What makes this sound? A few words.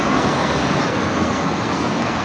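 road traffic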